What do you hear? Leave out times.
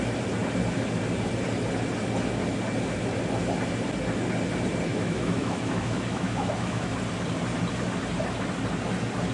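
Steady low mechanical hum under a constant hiss.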